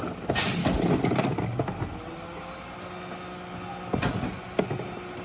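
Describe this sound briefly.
Mack diesel rear loader garbage truck running.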